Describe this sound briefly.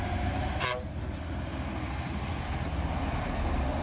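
Heavy Scania trucks hauling semi-trailers pull out and drive past at low speed, their diesel engines giving a steady deep rumble that swells as each one passes.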